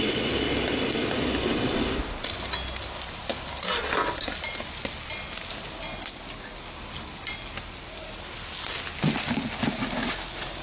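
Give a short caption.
Striped red mullet frying in hot oil in a wok.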